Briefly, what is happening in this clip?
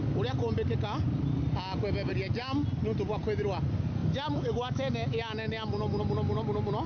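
People talking over the steady low rumble of vehicle engines in street traffic.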